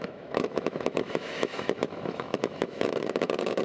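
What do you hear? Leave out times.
Consumer fireworks going off: a dense, unbroken barrage of bangs and crackling from many fireworks at once, with aerial bursts overhead.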